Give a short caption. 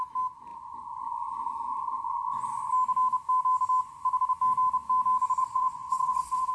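Morse code (CW) from an amateur station on the 20-metre band, received on an RTL-SDR with a magnetic loop antenna.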